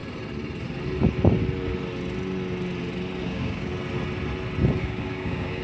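An engine running steadily, its hum holding one pitch, over a background of outdoor noise. Three short low thumps hit the phone's microphone, two close together about a second in and one about four and a half seconds in.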